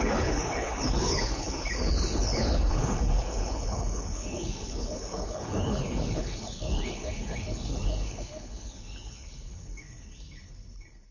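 Intro sound bed: a deep rumble with many short, high chirps over it, most falling in pitch. It grows quieter through the second half and cuts out shortly before the end.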